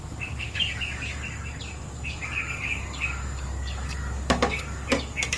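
Small birds chirping repeatedly in quick, falling notes over a steady high insect drone, with a few sharp clicks of cutlery against plates in the second half.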